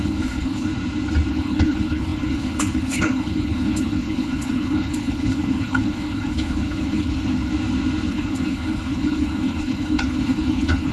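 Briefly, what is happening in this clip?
Wooden chopsticks and a wooden spatula clicking and knocking against a stainless steel wok as noodles are tossed, a scattered handful of sharp taps. Under them runs a steady low rumble.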